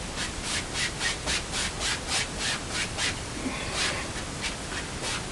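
A wide paint brush scrubbing oil paint onto a wet, primed canvas in quick strokes, about four or five a second, followed by a few slower strokes near the end.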